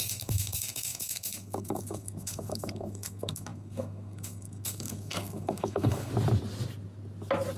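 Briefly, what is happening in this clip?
Small screwdriver work on an antique electric drill's switch and brush-holder parts.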